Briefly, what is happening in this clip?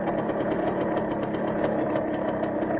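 Yamaha RS100T's 100cc single-cylinder two-stroke engine running on the move.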